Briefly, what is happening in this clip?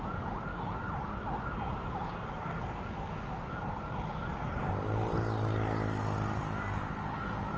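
Steady traffic on a wide city road, cars and SUVs passing close by with engine and tyre noise.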